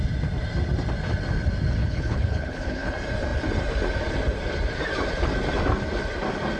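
Railway train on the move: a continuous low rumble of running on rails, with a faint steady high tone over it.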